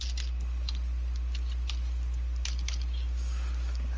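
A handful of short, irregular clicks from computer controls (mouse buttons or keys) over a steady low hum.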